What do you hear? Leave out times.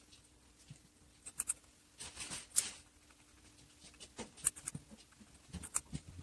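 Guinea pig crunching and chewing a chunk of vegetable: irregular crisp bites and clicks, a few sharper crunches standing out, sped up.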